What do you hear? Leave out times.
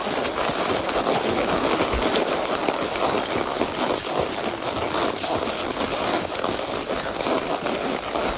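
A horse walking along a trail, with irregular hoof steps and steady rustling.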